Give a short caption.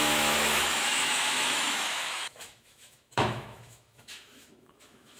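A motor-driven machine running steadily with a hum and a hiss.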